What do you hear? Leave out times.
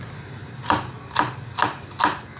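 Kitchen knife chopping an onion on a wooden cutting board, the blade knocking on the board. One chop.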